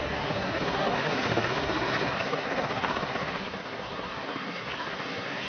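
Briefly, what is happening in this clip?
Helicopter in flight, heard from inside the cabin.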